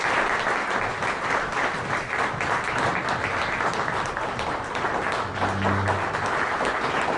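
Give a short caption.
Audience applauding: dense, steady clapping from many hands that starts abruptly and keeps up without a break.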